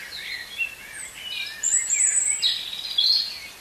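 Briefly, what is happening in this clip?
Outdoor birdsong: several small birds chirping and calling over one another in dense bursts, with quieter gaps between.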